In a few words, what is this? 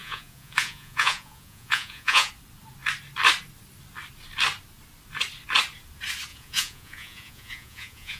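sandpaper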